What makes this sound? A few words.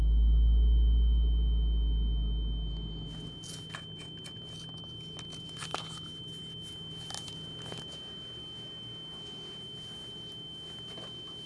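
ringing tone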